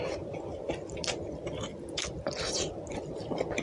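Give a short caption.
Close-miked wet chewing and lip smacking of a person eating rice and fish curry by hand, with frequent short sharp mouth clicks.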